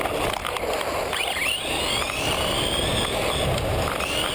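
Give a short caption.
Team Associated RC10B3 electric RC buggy driving hard on asphalt, heard from a camera mounted on the car: its electric motor and gears whine up in pitch again and again as the throttle is worked. Under the whine, a constant hiss of tyres on rough pavement.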